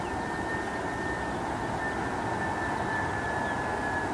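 Airbus A321-211's CFM56 turbofan engines on final approach at low thrust: a steady rushing hiss with a high whine that sinks slightly in pitch and grows a little louder.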